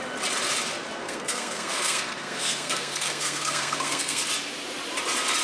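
Repeated gritty scraping and crunching, about once or twice a second: track workers shovelling and raking railway ballast stones.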